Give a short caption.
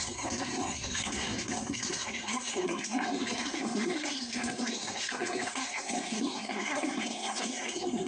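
Steady rush of running water in an agarwood-oil distillation rig.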